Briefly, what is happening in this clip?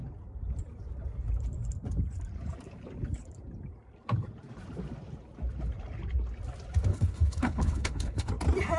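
Wind rumble and boat noise, with repeated knocks and rattles on the boat as a freshly caught snapper is landed and handled.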